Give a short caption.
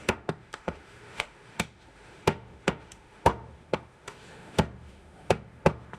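Butcher's cleaver chopping goat meat on a wooden log chopping block.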